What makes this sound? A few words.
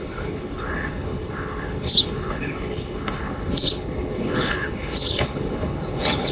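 bird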